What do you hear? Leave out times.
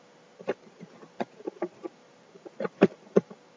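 Computer keyboard typing: irregular keystroke clicks, some in quick runs of taps.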